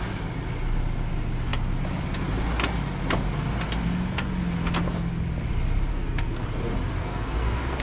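Jeep Rubicon crawling slowly over bare rock: a low, steady engine rumble that rises briefly in pitch about halfway through, with scattered sharp clicks and cracks from the tyres on the rock.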